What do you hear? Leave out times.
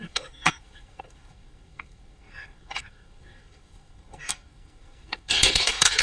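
Metal parts clicking and clattering as they are handled on a bike frame: scattered light clicks.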